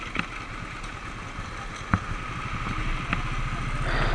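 Royal Enfield Thunderbird 350's single-cylinder engine running at low road speed, a steady low pulse, growing a little louder near the end.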